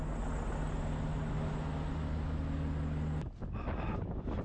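Engine idling steadily with a constant hum, cut off abruptly about three and a half seconds in. Wind buffeting the microphone follows.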